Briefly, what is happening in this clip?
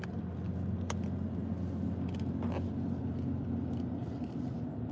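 Inside a moving car's cabin: a steady low engine and road hum.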